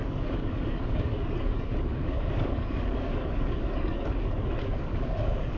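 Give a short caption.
Steady wind rush on the microphone and the rolling noise of a bicycle in motion, as heard from a camera carried on the moving bike; mostly a heavy low rumble with no pauses.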